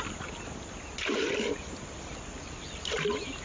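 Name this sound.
pouring water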